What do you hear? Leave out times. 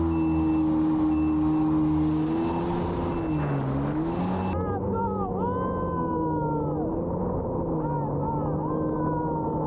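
Jet ski engine running at speed, its pitch rising and falling with the throttle.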